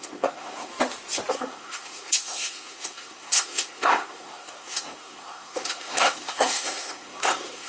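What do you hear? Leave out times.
Small screws, nuts and hand tools clicking and tapping against the aluminium frame of a model signal-box lever bench as parts are fitted and screwed on by hand. The taps come irregularly.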